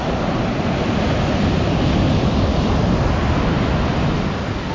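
Ocean surf breaking on a sandy beach: the rush of a breaking wave builds to a peak around the middle, then eases off.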